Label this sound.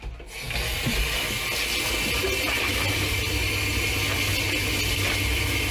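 water tap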